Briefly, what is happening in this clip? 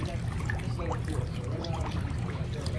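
Water trickling and splashing as a dense school of carp jostles at the surface, with many small splashes and sips over a steady low rumble.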